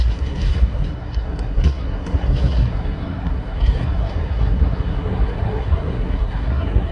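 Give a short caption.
Cabin noise of a moving road vehicle: a steady low rumble from the engine and tyres, with scattered short rattles and creaks from the interior.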